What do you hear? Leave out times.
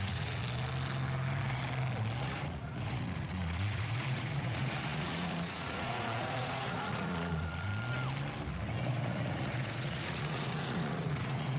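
Engines of compact demolition derby cars revving hard and dropping back over and over.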